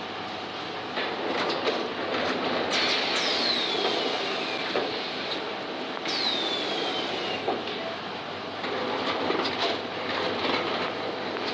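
PKC-800 two-step book case making machine running with a steady clatter and scattered clicks and knocks. Twice, about two and a half and six seconds in, there is a hiss of air lasting one to two seconds, with a whistle that falls in pitch.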